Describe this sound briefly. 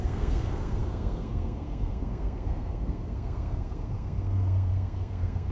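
Tokyo street ambience: steady road-traffic rumble.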